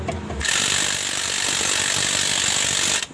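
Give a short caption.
Ratchet socket wrench clicking rapidly as a transmission-to-engine bolt is spun out.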